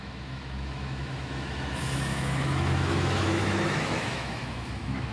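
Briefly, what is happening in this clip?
IVECO Euromidi LE coach buses driving past one after another, their diesel engines running with tyre and road noise as each one nears and passes. The sound changes abruptly several times where one bus's pass gives way to the next.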